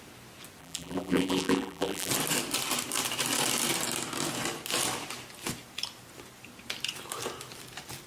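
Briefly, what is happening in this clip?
Close-miked eating sounds: chewing and biting with wet mouth clicks, set among scattered sharp clicks.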